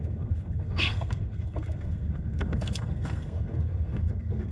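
Scissors snipping a few times, about a second in and again around three seconds, cutting off a venomous fish's tail, over a steady low rumble.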